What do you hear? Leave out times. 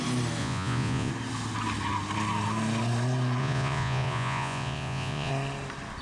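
Volkswagen Golf Mk4 engine revving up and down again and again as the car is driven hard through an autocross course, with tires squealing in the turns.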